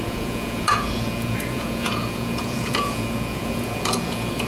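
Metal spoon clinking a few times against a ceramic bowl while stirring tomato paste into liquid, the loudest clink about a second in, over a low steady hum.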